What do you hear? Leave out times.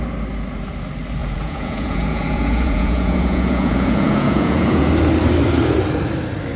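Diesel engine of an intercity coach running as it pulls toward and past, growing steadily louder, its note rising as it accelerates.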